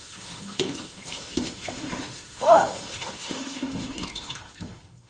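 Kitchen tap running into a sink while a spoon is rinsed under it, with a few sharp knocks of metal on the sink; the water stops near the end.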